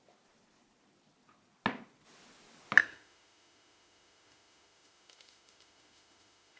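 Two sharp clinks of ceramic tableware set down, the second louder with a brief ring. Then the faint, crackly spluttering of ketchup squeezed from a plastic squeeze bottle into a small ceramic dish.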